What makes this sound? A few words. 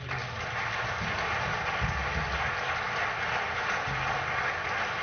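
applause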